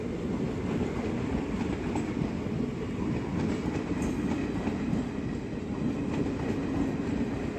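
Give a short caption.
Indian Railways passenger coaches of an express train rolling past at speed, a continuous rumble and clatter of wheels on rail.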